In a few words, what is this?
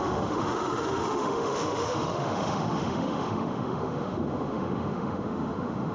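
jet airliner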